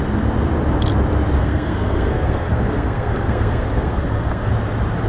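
Steady low rumble of road traffic on the highway overpass overhead, with a few faint short clicks.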